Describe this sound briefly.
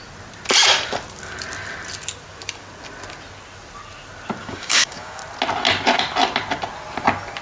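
Scattered sharp knocks and clicks.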